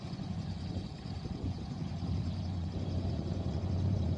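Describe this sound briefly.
International Harvester Scout's engine running at low speed under load while towing another Scout.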